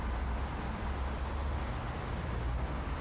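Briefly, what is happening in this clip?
Street ambience: steady road-traffic noise with a low rumble.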